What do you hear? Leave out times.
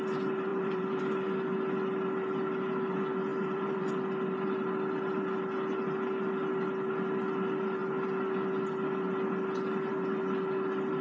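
Cosori 5.8-quart air fryer running at 400 degrees: a steady fan hum with one strong held tone. A few faint clicks of a serving spoon against the rice cooker pot.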